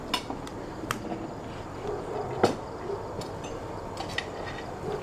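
Tableware and metal shashlik skewers clinking and knocking as platters and plates are set down on a wooden table. There are a few sharp clinks spread about a second apart, the loudest about two and a half seconds in, over a steady background hiss.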